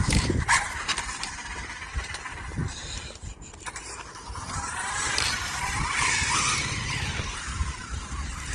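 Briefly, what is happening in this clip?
WLtoys A959-B RC car's brushless electric motor whining in glides that rise and fall as the throttle is worked, over a rough rushing noise.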